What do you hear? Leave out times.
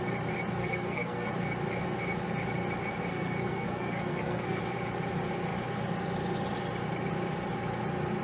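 Metal lathe running steadily with a small part spinning in its chuck.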